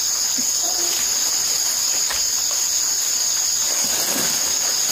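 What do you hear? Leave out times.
Insects chirring steadily in a high, even drone, with scattered faint taps and knocks.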